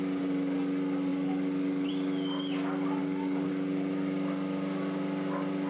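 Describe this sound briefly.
Portable fire pump's small petrol engine running steadily at an even idle.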